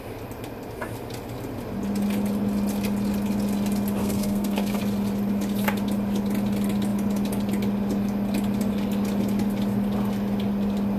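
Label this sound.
hum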